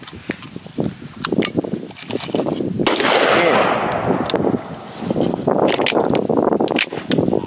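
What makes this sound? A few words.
pistol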